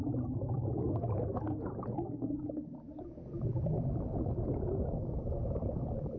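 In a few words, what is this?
water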